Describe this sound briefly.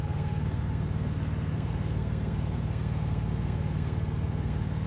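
Motorboat engine running steadily under way while towing a skier, with a thin steady whine above the engine note and the rush of water and wake.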